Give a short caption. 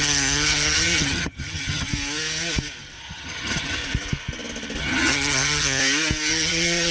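Motocross bike engine ridden hard, revving up and falling back again and again as the throttle is opened and closed.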